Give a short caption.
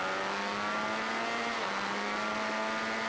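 Honda VFR400 racing motorcycle's V4 engine at high revs, heard from on board with wind rush; the revs rise and fall through the corners, with several abrupt pitch steps at the gearshifts.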